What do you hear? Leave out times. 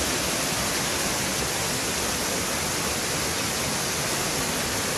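Steady rush of a fast-flowing river, an even noise with no breaks.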